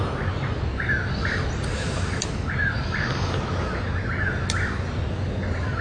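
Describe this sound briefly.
Birds calling in the open.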